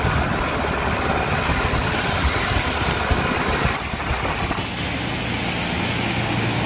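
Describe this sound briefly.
Motor scooters and cars running along a wet street, their engines heard over a steady hiss of tyres on the wet road and rain.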